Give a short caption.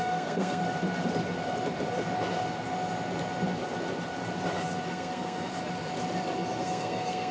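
Kintetsu 1249 series electric train running, heard from on board: steady wheel and track noise with occasional short clicks, and thin steady whines from its Hitachi GTO-VVVF inverter and traction motors.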